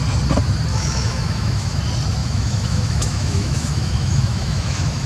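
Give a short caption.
Outdoor ambience: a steady high insect drone with short chirps over a low rumble, and a few faint clicks.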